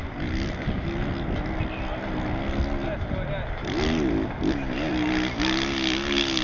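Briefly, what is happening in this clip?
Dirt bike engine revving hard on a steep hill climb, its pitch rising and falling again and again with the throttle.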